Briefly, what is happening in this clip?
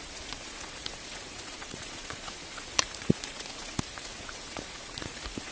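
Steady rain falling on rock, with individual drops landing close by as sharp ticks at irregular moments.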